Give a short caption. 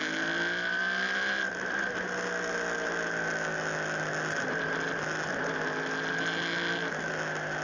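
Sport motorcycle engine heard from on board during a fast track lap, its pitch dropping under braking and rising under acceleration.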